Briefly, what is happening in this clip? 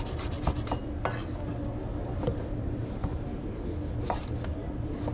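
Kitchen food preparation: rapid, irregular scraping and rubbing strokes of a utensil, over a steady low hum.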